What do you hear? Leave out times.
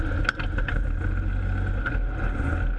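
Holden Torana open-sedan race car's engine running steadily, heard from inside the cabin as a loud, even low drone. Scattered sharp knocks and rattles sound over it.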